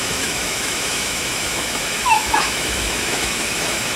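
A baby's brief, high vocal squeal about two seconds in, over a steady background hiss.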